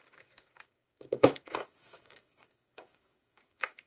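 Envelope Punch Board's punch pressed down on patterned card stock to round its corners: a sharp click about one and a half seconds in, a smaller one just after, and another near the end, with light paper rustling between.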